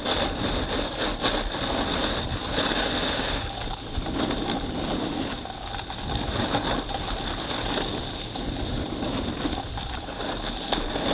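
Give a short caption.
Wind buffeting the microphone and a snowboard sliding over snow during a run.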